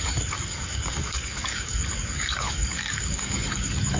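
A person chewing crunchy cooked mole crickets, with scattered crisp crunches and one sharp crack just over a second in.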